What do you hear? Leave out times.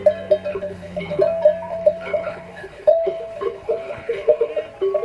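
Camel bells clanking irregularly as a herd moves about, several bells jangling together without pause.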